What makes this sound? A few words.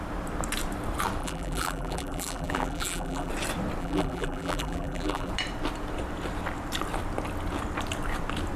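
chewing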